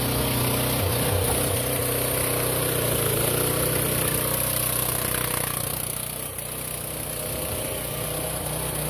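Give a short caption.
2023 AgroTK H15 mini excavator's engine running steadily as the machine travels on rubber tracks, its note shifting now and then.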